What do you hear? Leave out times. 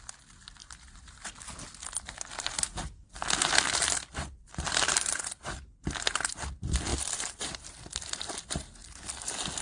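Pink slime packed with foam beads being squeezed and pressed between the fingers, its beads crackling and crinkling in repeated bursts with short pauses between squeezes.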